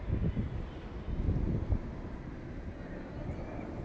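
Open aerial gondola car running along its cable, heard as an unsteady low rumble, mixed with wind buffeting the phone's microphone.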